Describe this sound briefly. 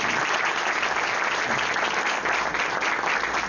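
Audience applauding.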